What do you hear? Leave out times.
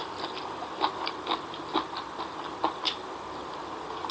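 A person chewing mouthfuls of fried noodles (mie goreng), with many small wet clicks and smacks of the mouth.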